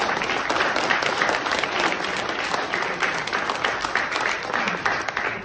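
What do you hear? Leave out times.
Audience applauding, with many hands clapping at once.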